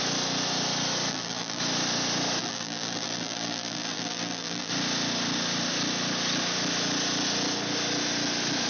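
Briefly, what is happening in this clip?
Riding lawn mower's small engine running loud and steady as the mower drives through deep water, with water splashing around the front wheel.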